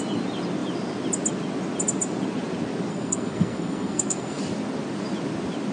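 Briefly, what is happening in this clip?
Outdoor ambience of a marsh: a steady rushing hiss.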